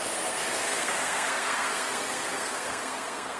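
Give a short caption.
CTA 2600-series 'L' rapid-transit train passing close by, a loud steady rush of wheels on rail.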